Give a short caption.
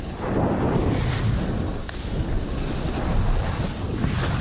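Wind rushing over a body-worn action camera's microphone while a snowboard slides down a snow slope.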